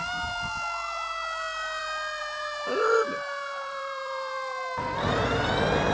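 A siren wailing: its pitch falls slowly for about five seconds, with a brief blip about three seconds in, then rises again over a rushing noise near the end.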